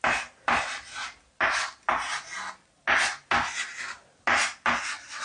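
Hand-writing strokes, scratchy and sharp-edged: four pairs of short strokes, each pair following the last about a second and a half later.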